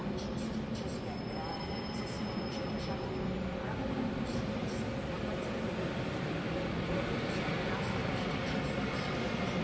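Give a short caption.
Busy railway station ambience: a steady wash of train and platform noise with indistinct voices, scattered clicks and a steady hum.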